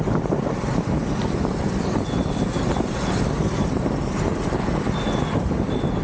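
Wind rushing over the microphone of a moving bicycle rider, a steady, heavy low rumble. A faint, thin high tone comes and goes a few times.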